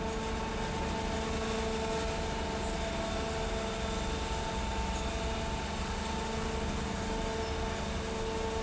Amfreville-sous-les-Monts, France - Poses sluice
The sluice door opening, letting go a boat inside the sluice.